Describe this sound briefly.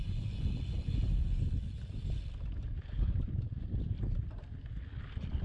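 Mountain bike descending a rough mountain trail: wind buffeting the microphone with a heavy rumble, and the bike clattering over the ground.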